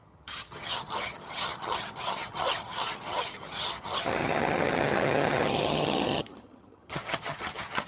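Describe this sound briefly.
Alloy car wheel being scrubbed with a wheel brush: quick, rhythmic rubbing strokes over the wet, foamy rim.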